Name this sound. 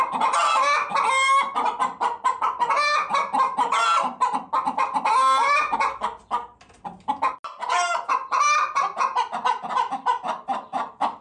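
chicken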